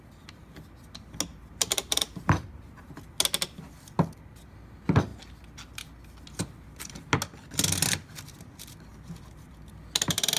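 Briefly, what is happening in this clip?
Metal bar clamps clinking and clicking as they are slid into place and tightened on a small press holding a glued veneer panel. The clicks come in scattered clusters with quiet gaps between.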